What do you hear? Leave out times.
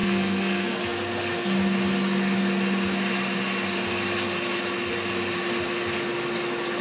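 CNC milling machine running a cut with coolant spraying from the coolant ring. A steady motor whine sits over a constant hiss, and a lower hum cuts out and returns a few times.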